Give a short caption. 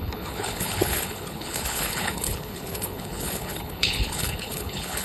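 Coins clinking and paper banknotes rustling as hands spread and rake through a heap of money spilled from a broken clay piggy bank. Many short clinks run through it, with a few louder ones.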